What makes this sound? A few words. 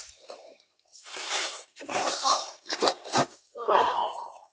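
rustling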